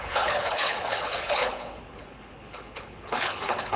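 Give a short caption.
A metal air damper being handled.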